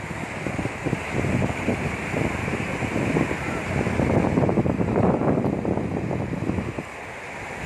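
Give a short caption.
Small waves breaking and washing up a shallow beach, a steady surf wash, with wind buffeting the phone's microphone in several louder gusts.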